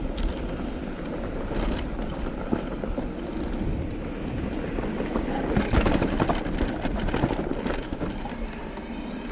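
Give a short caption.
Mountain bike rolling down a dirt singletrack: steady tyre and trail noise with short rattles and knocks from the bike going over bumps.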